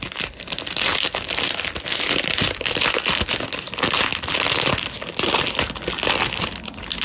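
Small plastic packets of diamond-painting drills being handled, crinkling irregularly throughout.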